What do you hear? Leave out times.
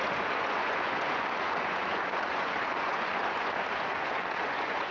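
Audience applauding.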